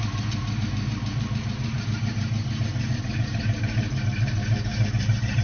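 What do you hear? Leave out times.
Ford 302 cubic-inch (5.0 L) small-block V8, fitted with a Trick Flow camshaft, idling steadily.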